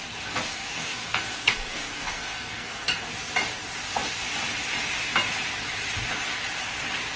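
Beef tibs with tomatoes and onions sizzling in a metal frying pan, stirred with a wooden spoon that knocks and scrapes against the pan at irregular moments, every half second to a second.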